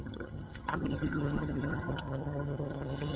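Scuba diver breathing through a regulator, heard underwater. Exhaled bubbles rumble and gurgle from about half a second in, then a hissing inhalation comes near the end, with scattered sharp clicks throughout.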